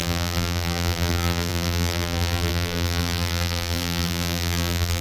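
Heavy downpour: rain pouring in a steady, even hiss, with a low rumble underneath.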